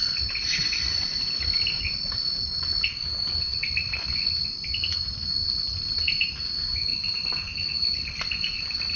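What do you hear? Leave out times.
Night jungle insects: a steady high-pitched buzzing drone.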